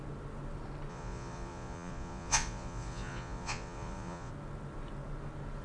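Hard plastic clicks as a black clip bracket is fitted onto a Cateye rear bike light: three sharp clicks, the loudest about two and a half seconds in, another about a second later and one near the end, over a steady low hum.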